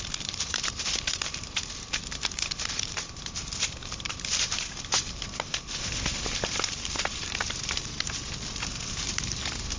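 Brush-pile wood fire crackling, with irregular sharp pops and one louder pop about five and a half seconds in.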